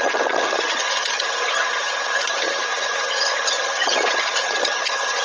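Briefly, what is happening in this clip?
Steel folding angle brackets being set down and shifted on plywood.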